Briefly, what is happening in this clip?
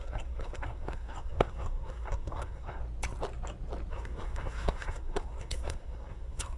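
Close-miked chewing of a mouthful of spicy braised pork ribs with bean sprouts: wet smacking with many small, irregular crunches and clicks.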